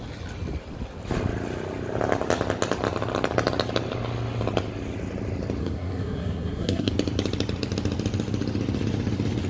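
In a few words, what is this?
bicycle engine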